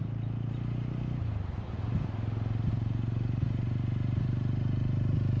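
TVS Apache RTR 160 4V's single-cylinder engine running under way, a steady note that dips briefly a little under one and a half seconds in, then slowly grows louder.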